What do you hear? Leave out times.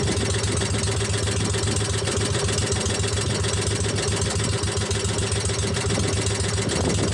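Outrigger boat (bangka) engine running steadily at a constant speed while the boat is under way, an even drone with no change in pitch.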